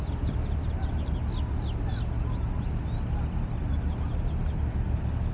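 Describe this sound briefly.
Steady low rumble and wash of harbour water.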